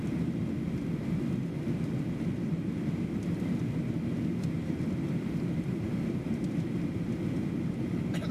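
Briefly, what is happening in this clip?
Steady low cabin roar inside a Boeing 737-800 in flight: its CFM56-7B turbofan engines and the airflow over the fuselage, heard from a window seat beside the wing.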